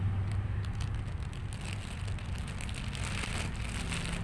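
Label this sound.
plastic packaging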